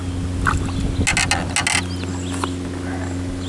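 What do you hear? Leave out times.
A smallmouth bass lifted by hand out of the water beside a bass boat.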